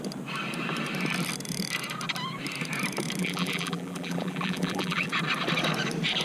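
Irregular mechanical clicking and rattling from fishing tackle and a pedal-drive kayak's fittings, with many small ticks.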